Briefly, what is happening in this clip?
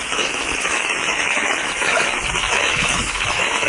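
Heavy rain falling: a dense, steady hiss of rain on surfaces.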